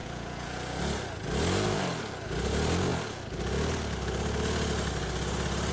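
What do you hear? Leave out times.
Honda Helix 250 scooter's single-cylinder four-stroke engine running with dish soap in the crankcase in place of engine oil.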